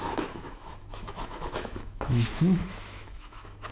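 A knife blade scraping and slicing through packing tape on a cardboard shipping box, with scratchy rubbing and a sharp click about two seconds in.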